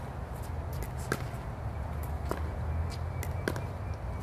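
Pickleball paddles hitting a plastic pickleball: several sharp pops at uneven intervals, over a steady low rumble.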